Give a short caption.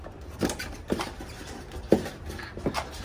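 Scattered plastic clicks, taps and knocks from handling a steam iron, its steam-generator base and its foam packaging inserts.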